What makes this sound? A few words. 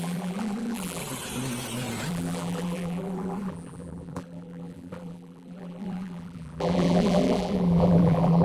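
rally car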